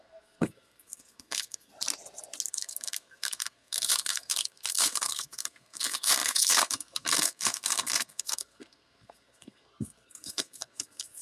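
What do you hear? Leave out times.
Foil trading-card pack wrappers being torn open and crinkled in the hands.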